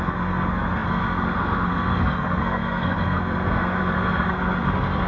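ATV engine running at a steady pitch while riding, heard from on board, with tyre and wind noise.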